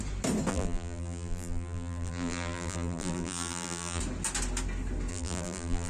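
Cordless drill-driver spinning briefly, well under a second, about three seconds in, backing out a motherboard screw from a computer case. Two sharp knocks near the start and a few light clicks after the drill stops.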